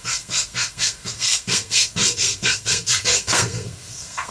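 Pastel scratching on paper in quick short strokes, about four or five a second, as hair is drawn into a mane. One stroke, about three and a half seconds in, is louder than the rest.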